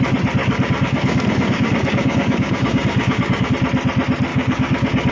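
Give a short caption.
Outrigger boat's engine running steadily with a fast, even throb, with brief snatches of voices a few times.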